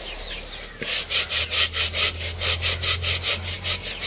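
Coarse salt and a coconut-coir scrubber rubbed back and forth over an unglazed clay pot. This is the first scrubbing that seasons a new pot. The rasping scrub pauses briefly about half a second in, then goes on in even strokes at about four a second.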